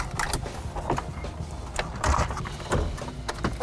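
Several sharp plastic clicks and clacks from a dashboard screen bezel and its wiring connectors being handled and unplugged, with one louder clack about two seconds in.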